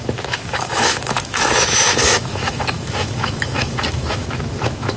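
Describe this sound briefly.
A person chewing baked spaghetti squash close to the microphone.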